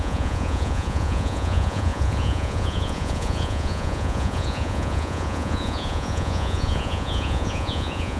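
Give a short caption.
Outdoor park ambience: a steady wash like trickling water.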